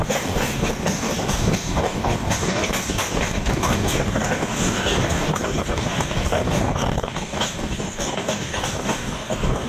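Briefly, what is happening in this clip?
Kovai Express coaches running at speed, the wheels rumbling and clacking steadily over the rail joints.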